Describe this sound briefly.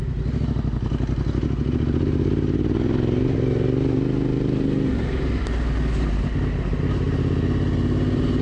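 Yamaha Ténéré 700's parallel-twin engine running under way, its pitch climbing and dropping with throttle and gear changes.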